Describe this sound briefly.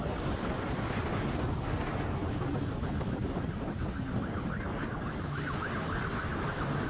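Wind noise on the microphone of a fast-moving motorcycle, a loud steady rush, with the motorcycle's engine running underneath.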